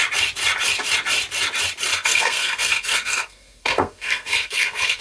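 Steel card scraper edge rubbed quickly back and forth on the fine side of a wet water stone, about five strokes a second, honing the edge square and smooth before a burr is raised. The strokes stop about three seconds in, a single knock follows, then the rubbing resumes.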